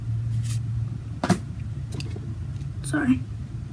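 Pokémon trading cards being handled one at a time: a soft slide of card on card, then a sharp card snap about one and a half seconds in, over a low steady hum. A brief murmured voice comes a little after three seconds.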